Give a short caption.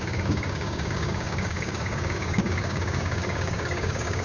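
Street traffic: vehicle engines running close by in a steady, continuous din.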